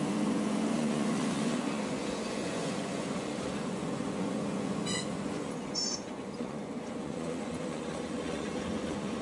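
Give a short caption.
Diesel lorry engine running steadily while the truck drives, heard from inside the cab.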